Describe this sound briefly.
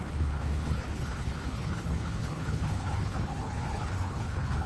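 Emergency vehicle sirens wailing and yelping, their pitch wavering quickly while sliding slowly down and rising again several times, over a steady low rumble.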